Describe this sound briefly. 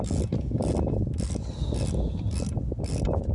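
Hand ratchet wrench clicking in quick runs as a 15/16-inch bolt on the front suspension is turned, over a heavy low rumble.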